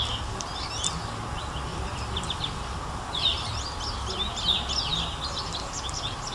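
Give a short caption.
Small songbirds chirping and twittering in many quick, high, short calls.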